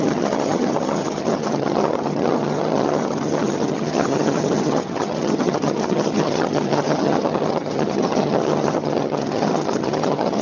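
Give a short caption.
Strong wind buffeting the built-in microphone of a Canon iVIS HF G20 camcorder that has no windscreen: a loud, steady rush of wind noise, with a steady high hiss above it.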